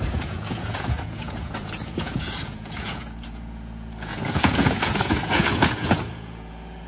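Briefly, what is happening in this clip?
Yanmar mini excavator's diesel engine running steadily while the garage's wooden wall and siding crack, splinter and crash under the bucket.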